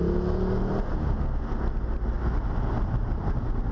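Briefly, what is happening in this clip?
Car engine with a new aftermarket cam, heard from inside the cabin at track speed, pulling up through the revs and easing off again several times.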